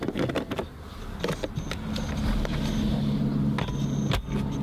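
Plastic clicks and knocks as a caravan toilet cassette is slid home into its hatch, then a sharper knock around four seconds in as the hatch door is shut. A steady low hum runs underneath from about a second in.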